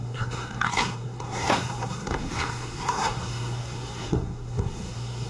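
Diamond painting canvas and its plastic cover sheets being unrolled and smoothed flat by hand on a table: faint rustling and crinkling with a few sharper crackles, the sharpest about one and a half seconds in.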